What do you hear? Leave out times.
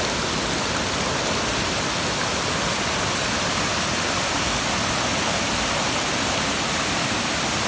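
Floodwater rushing steadily across a flooded road and yard.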